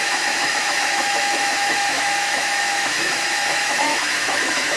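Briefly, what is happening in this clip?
Desktop FDM 3D printer running mid-print: a steady fan hiss with a fixed high whine under the changing tones of the stepper motors moving the print head.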